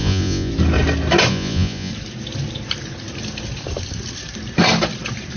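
Water running from a kitchen tap into a sink, with two loud sharp knocks, one about a second in and one about four and a half seconds in.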